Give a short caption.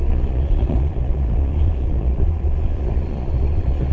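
Steady low rumble of a moving passenger train heard from inside the carriage, with a few faint clicks scattered through it.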